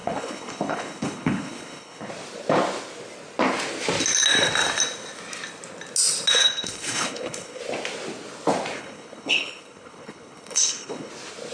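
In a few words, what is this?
footsteps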